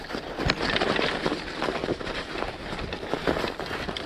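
Commuter bike riding a snowy forest trail: tyres crunching and hissing over packed snow, with frequent clicks and knocks as the bike jolts over bumps, one heavy knock just under a second in.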